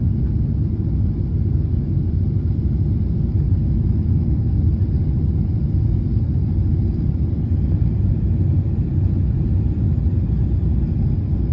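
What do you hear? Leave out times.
Steady low rumble inside a jet airliner's cabin during the landing approach: engine and airflow noise.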